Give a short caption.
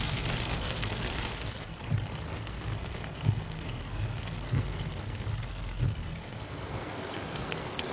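Heavy rain falling steadily, with runoff water rushing over rock and ground.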